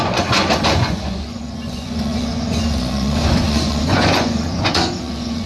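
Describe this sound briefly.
JCB crawler excavator's diesel engine running steadily under load while its bucket digs into rocky earth, with repeated sharp knocks and clatters of the bucket and stones striking.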